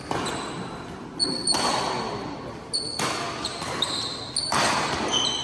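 Badminton rackets smacking the shuttlecock in a fast doubles rally, about seven sharp hits at uneven intervals, each echoing in a large hall, with short shoe squeaks on the court floor between them.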